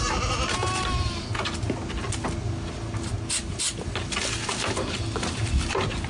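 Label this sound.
goat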